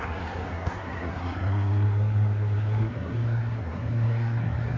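A motor vehicle engine running nearby: a steady low hum that swells louder about one and a half seconds in and stays up, over light outdoor background noise.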